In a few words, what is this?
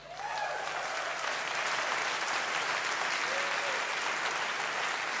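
audience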